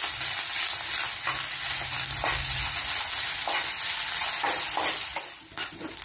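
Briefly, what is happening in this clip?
Rice frying and sizzling in a nonstick pan, stirred with a wooden spatula that scrapes and taps against the pan.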